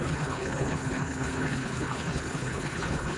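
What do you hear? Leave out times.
Water at a rolling boil in a pot, bubbling and frothing steadily, with a steady low hum underneath.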